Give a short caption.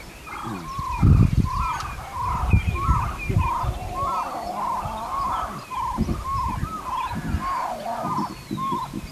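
Lion cubs growling and grumbling as they jostle each other to suckle.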